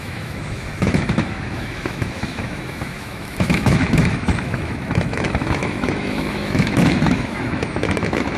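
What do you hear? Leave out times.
Aerial fireworks display.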